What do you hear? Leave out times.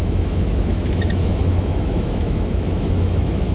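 Steady low road and engine rumble heard inside the cabin of a moving vehicle.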